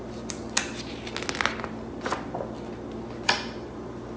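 A page of a picture book being turned by hand: a few soft paper rustles and light taps, the last about three and a half seconds in.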